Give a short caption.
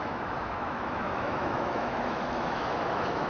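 Motorway traffic: a steady wash of tyre and engine noise from passing cars and lorries, swelling and easing as vehicles go by.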